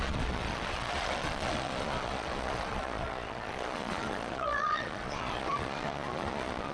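Surf washing onto a sandy beach in a steady rushing hiss, with wind buffeting the microphone. A short high-pitched call cuts through about five seconds in.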